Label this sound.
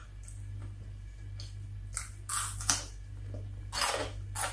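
chewing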